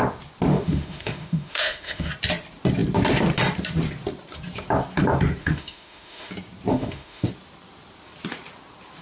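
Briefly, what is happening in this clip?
Hard plastic legs and frame of a pet bowl stand being handled and fitted together: irregular clicks and knocks.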